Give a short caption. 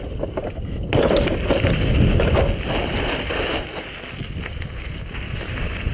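Wind rushing over a helmet-mounted camera, mixed with knobby mountain bike tyres rolling over loose gravel on a downhill descent.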